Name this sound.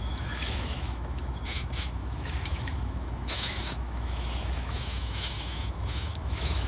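aerosol spray can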